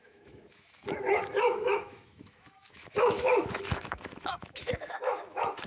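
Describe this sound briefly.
Dogs barking in several bursts of quick barks.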